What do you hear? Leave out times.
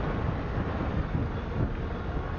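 Small single-cylinder four-stroke motorcycle engine running steadily at low speed on a dirt track, heard from the rider's own bike, with wind noise on the microphone.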